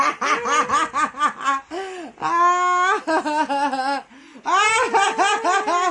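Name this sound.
laughter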